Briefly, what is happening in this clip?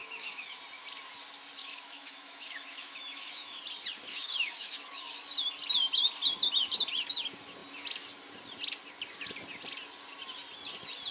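Several songbirds calling and singing at once: many quick high chirps and short trills overlapping.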